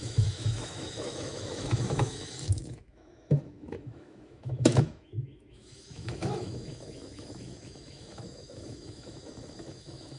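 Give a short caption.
Kitchen tap water running and splashing onto wet clothes in a stainless-steel sink.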